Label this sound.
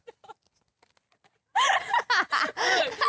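laughter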